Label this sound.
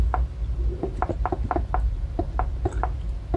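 touchscreen taps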